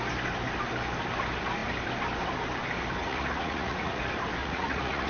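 Steady background hiss with no distinct events: the recording's own noise floor.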